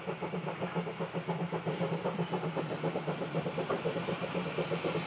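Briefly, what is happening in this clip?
Two-foot-gauge steam locomotive Bridgton & Saco River #7 approaching with a mixed train, its exhaust chuffing in a steady rhythm that grows louder and louder.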